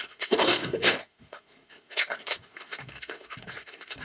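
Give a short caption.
Knocks, clicks and short scrapes of plastic being handled as a plastic bottle neck is trimmed with a knife and pushed onto a vacuum hose joint.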